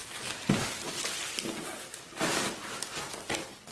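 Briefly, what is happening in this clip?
Handling noise from unpacking: the plastic wrap around a stack of clear plastic shoe-box panels crinkles and the cardboard box flaps rustle and scrape as the bundle is worked loose.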